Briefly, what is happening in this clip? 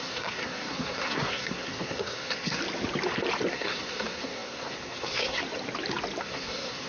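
Rowing a small rowboat with oars: water splashing and swishing as the blades dip and pull, water lapping against the hull, and short knocks at irregular intervals.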